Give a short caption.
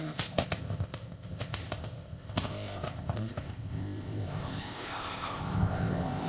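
Rally car engine revving hard through a hairpin, its pitch rising and falling again and again as the car brakes, slides and accelerates away.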